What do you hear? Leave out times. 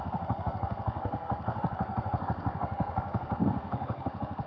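Motorcycle engine and a cargo truck's engine running at road speed with tyre and road noise.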